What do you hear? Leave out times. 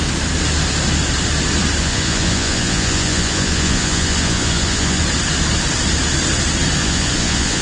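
LMS Jubilee class three-cylinder 4-6-0 steam locomotive 45690 Leander approaching and passing.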